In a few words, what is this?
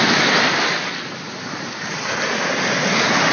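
ocean surf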